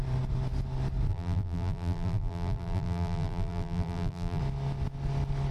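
Suzuki GSX-R sportbike's inline-four engine running at a steady cruise in fifth gear, with wind noise over the rider's microphone.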